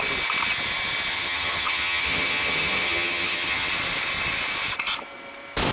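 Milling machine face-milling a metal plate under a coolant spray: a steady hissing run with a few faint ticks, which cuts off abruptly about five seconds in. A short, loud burst of noise follows about a second later.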